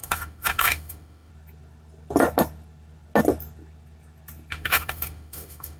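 A glass beaker being handled and moved on a tabletop: a string of short knocks and scrapes, the two loudest knocks about a second apart near the middle.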